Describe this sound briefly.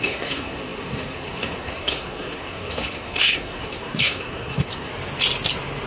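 Soft swishes and rustles of a plush toy being waved and flapped against crib bedding, in short scattered strokes.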